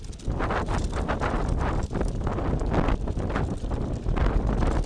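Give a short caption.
Mountain bike riding fast down a bumpy dirt forest trail: tyres and wind on the microphone make a heavy low rumble, with constant rattling and knocking from the bike over the bumps.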